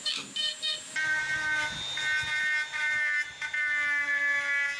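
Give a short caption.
Cordless rotary carving tool running at high speed as its burr grinds into wood.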